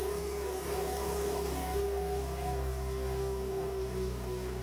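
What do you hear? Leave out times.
Infiniti G37's 3.7-litre V6 idling steadily through Stillen headers and Tanabe test pipes, which leave the exhaust without catalytic converters and give a loud, raspy drone.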